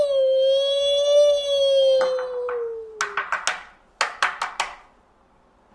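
A Kun opera singer holds one long sung note that slowly sinks in pitch. Near its end comes a string of quick plucked pipa notes in two short runs.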